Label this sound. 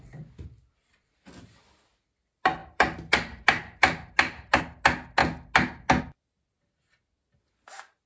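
cordless drill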